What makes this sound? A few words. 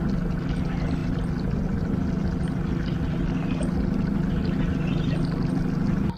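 boat motor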